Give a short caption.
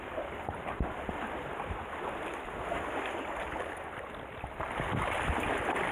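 Steady wash of the sea lapping among concrete breakwater blocks, with wind on the microphone.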